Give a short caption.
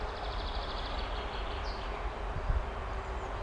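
Small songbirds chirping at a garden feeder in quick clusters of short, high calls, with pauses between the bouts, over a steady low background noise.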